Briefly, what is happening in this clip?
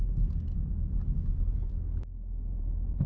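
Truck engine running with a steady low rumble and scattered light knocks and clicks.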